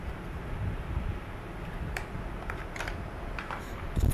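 Light clicks and rustling as a small cardboard box is opened and a USB charging cable is taken out. Near the end comes a sudden, much louder muffled rubbing, like hands handling close to the microphone.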